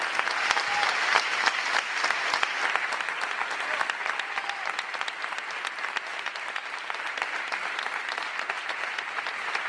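Large audience applauding steadily, a dense patter of hand claps that eases slightly in the middle and picks up again near the end.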